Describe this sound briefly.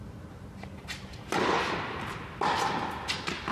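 Tennis rally on an indoor hard court.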